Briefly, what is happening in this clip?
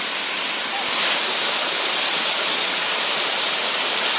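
Hardraw Force waterfall, a single unbroken drop of about 30 m onto rock, giving a steady hiss of falling and splashing water. The flow is thin, low after a dry spell.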